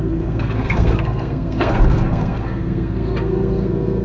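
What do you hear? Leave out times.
Hitachi Zaxis 210W wheeled excavator's diesel engine running steadily, heard from inside the cab, with a few short knocks and clanks as the boom and bucket move.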